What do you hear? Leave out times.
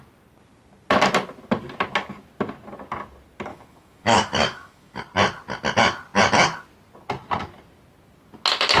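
Bursts of pig-like oinks and squeals voicing the toy pigs, in quick groups with short pauses between.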